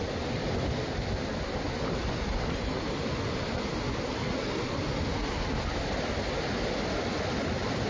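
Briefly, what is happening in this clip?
Small surf breaking and washing up a sandy beach in a steady hiss, with wind rumbling on the microphone.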